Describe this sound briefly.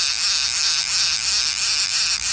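Round baitcasting reel's ratchet click buzzing steadily as the handle is cranked to wind line onto the spool, with the click safety engaged.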